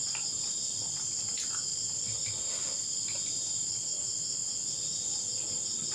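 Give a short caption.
Night chorus of insects, several kinds trilling steadily at once in high, overlapping pitches, one of them in a fast pulsing rhythm, with faint scattered small taps.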